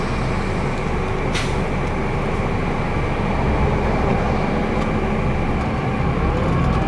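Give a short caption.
Cabin noise inside a LiAZ-5250 intercity bus cruising on a highway: a steady engine drone with tyre and road rumble.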